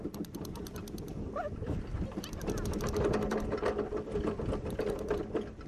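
A pony-drawn metal driving cart and its harness rattling as it moves through the arena: a fast run of even clicks over a steady hum.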